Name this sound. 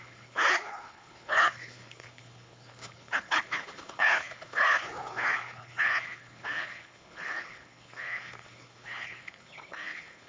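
duck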